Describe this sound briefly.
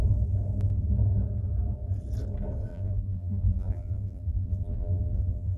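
Steady low rumble of a passenger train running along the track, heard from inside the carriage.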